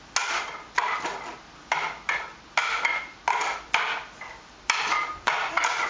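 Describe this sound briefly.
Wooden Wing Chun dummy (mook jong) struck by forearms and palms on its arms and trunk. The knocks and clacks of wood come irregularly, often in quick runs of several.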